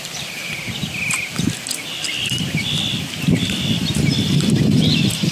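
A short high animal chirp repeated at an even pace, a little more than once a second. A low rumble rises under it from about the middle and is the loudest sound.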